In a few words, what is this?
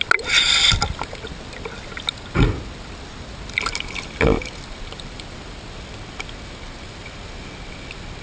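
water splashing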